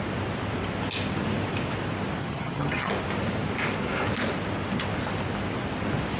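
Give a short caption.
Scattered soft rustles and taps of a person shifting and crawling on a studio floor, over a faint low hum.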